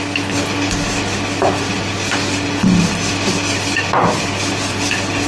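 Wooden rolling pin rolling out dough on a floured baking tray, with a few scattered light knocks and clatters of the pin and tray, the loudest about four seconds in.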